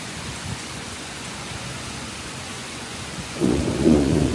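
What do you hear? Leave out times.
Steady rain.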